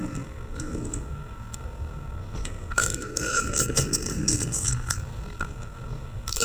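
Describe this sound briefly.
Close-up chewing and crunching of chicken pieces on the bone, eaten by hand, with sharp crunching bites.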